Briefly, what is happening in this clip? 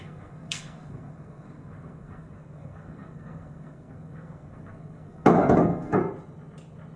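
A wine bottle and glass being handled on a kitchen counter: scattered light knocks and clinks.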